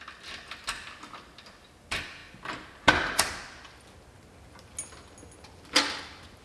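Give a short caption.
A front door being unlocked and opened: keys jangling and a string of sharp clicks and knocks from the lock and handle.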